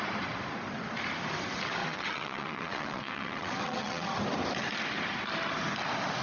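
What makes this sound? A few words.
ice skates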